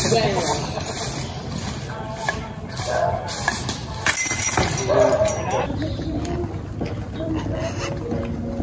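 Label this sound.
disc golf basket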